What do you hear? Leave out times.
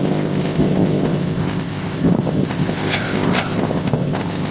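ATV engine running.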